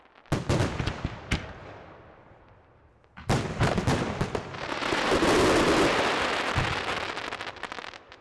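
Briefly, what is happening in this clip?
Large aerial firework shells bursting overhead: five heavy bangs, each dying away slowly.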